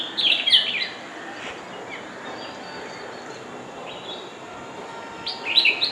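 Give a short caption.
Red-whiskered bulbul calling.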